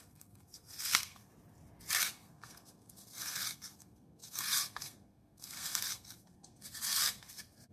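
A carrot twisted by hand through a handheld spiral vegetable cutter's thin-strand blade. It makes a crisp scraping cut with each turn, about six turns a little over a second apart.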